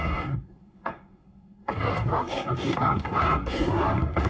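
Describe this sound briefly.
Cricut Maker cutting machine running a cut on cardstock.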